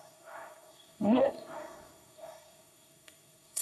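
A woman's single questioning "hum?", rising in pitch, about a second in, in an otherwise quiet small room with a few faint murmurs. There is one short sharp click near the end.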